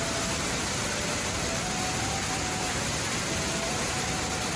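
Steady rush of a waterfall and the fast, shallow mountain stream below it, an even wash of water noise.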